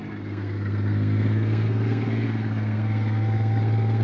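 Main battle tank driving past on its tracks: a steady, loud low engine note that builds about a second in, over the clatter and rumble of the running gear.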